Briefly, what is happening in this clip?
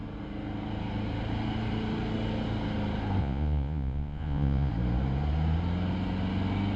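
Off-road 4x4's engine revving hard through mud.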